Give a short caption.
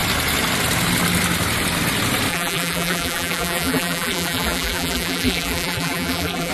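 Fountain water splashing steadily into a pool, jets pouring from the spouts of stone statues into a channel.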